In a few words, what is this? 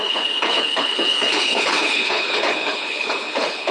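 subway train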